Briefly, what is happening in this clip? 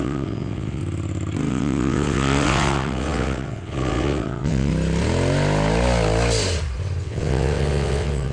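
Side-by-side off-road engine revved up and down in repeated bursts while the machine climbs rock ledges.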